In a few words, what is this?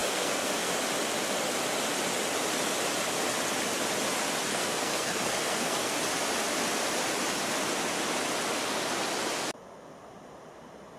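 river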